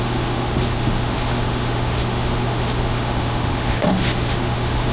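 Marker writing on a whiteboard: a series of short, faint pen strokes, with a louder stroke about four seconds in, over a steady low room hum.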